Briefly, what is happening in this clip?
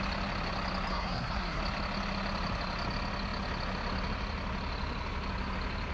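A John Deere 4455's 7.6-litre six-cylinder diesel engine runs steadily under load while pulling a five-furrow reversible plough.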